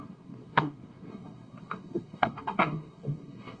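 A phonograph being set up by hand: a scattering of sharp clicks and knocks, a quick run of them a little past halfway, over a steady low hum in the old soundtrack.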